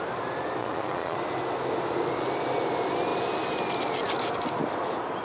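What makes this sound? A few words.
RC plane motor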